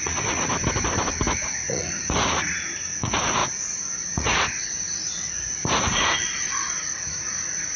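Steady, high-pitched insect chirring, with about five short crunching scuffs of footsteps on gravelly soil, the loudest a little over two and a half seconds in.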